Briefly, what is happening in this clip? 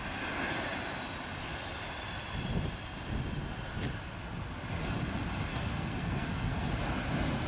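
Jet airliner landing: a steady jet engine rush grows as it approaches.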